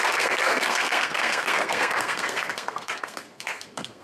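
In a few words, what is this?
audience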